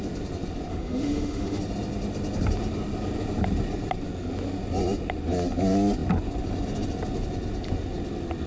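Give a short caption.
Kawasaki KX85's single-cylinder two-stroke engine running under load and revving up and down, with scattered knocks from the bike over rough ground.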